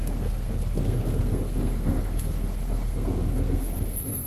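Heavy vehicle engine running steadily with a low rumble. A brief faint high whine near the end.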